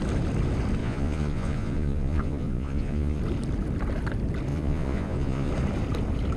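Wind buffeting the microphone, a steady low rumble, over sea water lapping and splashing against rocks.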